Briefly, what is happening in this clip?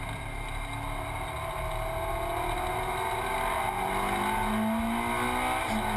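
Ferrari 458 Challenge's naturally aspirated V8 heard from inside the cabin at race pace, its pitch repeatedly climbing through the revs and dropping back at each gear change, with falling sweeps as it slows.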